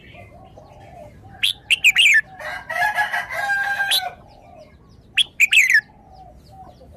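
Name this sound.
bulbul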